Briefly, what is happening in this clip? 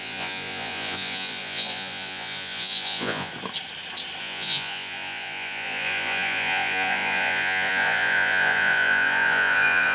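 Sharp metal clinks of a stainless steel milk pitcher.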